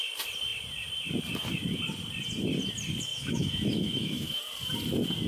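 Rope tie-down being hauled hand over hand to take up slack around spare motorcycle tires, a series of rough rubbing pulls. A steady high insect trill runs behind it.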